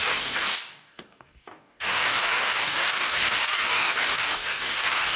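Compressed-air blow gun hissing loudly as it blasts dust out of the grooves of a wooden trivet. There are two long blasts, with a short pause about half a second in that holds a few faint knocks. The second blast cuts off suddenly near the end.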